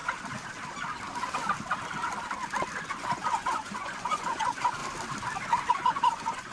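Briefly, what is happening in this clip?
A large flock of broiler chickens crowded in a shed, many birds clucking and calling at once in a dense, unbroken chatter.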